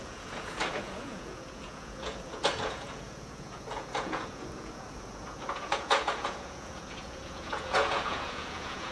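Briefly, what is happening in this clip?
Diesel excavator engines running steadily.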